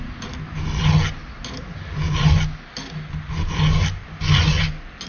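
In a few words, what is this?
chainsaw file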